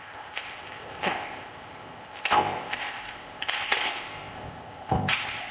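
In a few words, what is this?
kendo fencers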